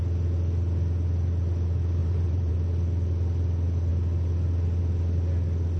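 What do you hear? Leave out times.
Steady drone of a Mooney single-engine piston airplane at cruise power, heard inside the cabin: engine and propeller noise with a strong, deep, unbroken hum.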